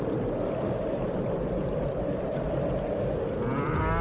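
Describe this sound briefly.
Steady heavy rush of pouring rain-like water.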